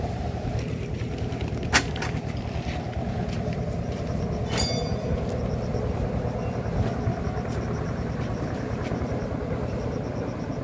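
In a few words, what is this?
diesel engine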